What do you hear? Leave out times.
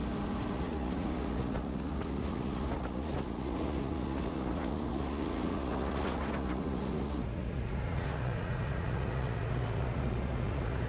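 Snowmobile engine running steadily under way, with wind noise on the microphone.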